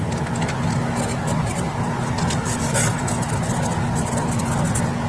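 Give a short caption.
Felt-tip permanent marker scratching across paper in short, repeated strokes while writing, over a steady low hum.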